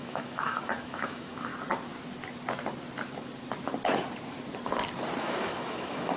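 Dog gnawing a chew bone: irregular clicks and crunches of teeth on the bone, with one sharper click just under four seconds in.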